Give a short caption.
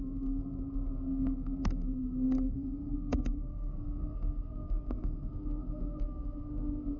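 Wind rumbling on the microphone of a camera rigged to a parasail in flight.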